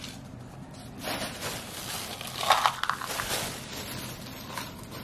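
Dried baby anchovies spilling from a paper cup into a dry nonstick pan and rustling and scratching against its surface, a brief burst at the start and then a longer dry rustle, loudest about three seconds in.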